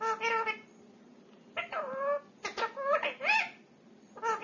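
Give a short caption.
Indian ringneck parakeet talking.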